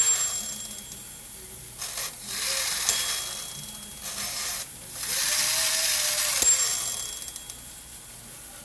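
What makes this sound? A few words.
toaster oven timer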